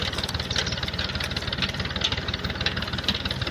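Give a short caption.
An engine running steadily, with a fast, even chugging.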